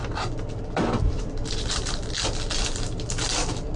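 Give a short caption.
A cardboard trading-card box is handled.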